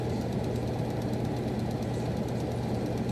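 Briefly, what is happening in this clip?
Miller E2 furnace running: a steady low hum with a fine, rough rattle under it, unchanging throughout.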